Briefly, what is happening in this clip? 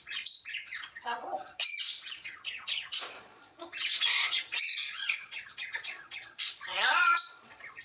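African grey parrot squawking over and over, harsh loud calls with short whistled notes mixed in.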